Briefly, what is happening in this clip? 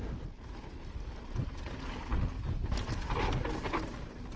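Evil Wreckoning full-suspension mountain bike ridden fast down a dry, rocky trail: tyres rumbling and crunching over dirt and stones, with frequent sharp knocks and clatter as the bike hits rocks and roots. A low wind rumble on the helmet camera's microphone runs under it.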